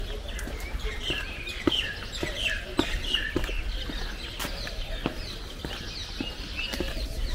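Birds chirping in a run of short falling calls, over the walker's regular footsteps, about one and a half steps a second.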